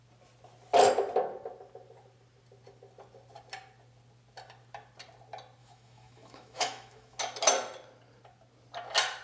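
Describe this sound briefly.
Irregular metal clinks, knocks and rattles as a steel file is handled and clamped into the vise of an abrasive chop saw, with the saw not running.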